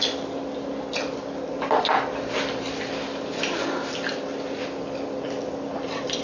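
Close-up eating sounds: wet slurping and chewing of spicy instant noodles and chewy rice cakes, with light clicks of wooden chopsticks against the dishes. The loudest moment is a pair of wet sounds about one and a half seconds in.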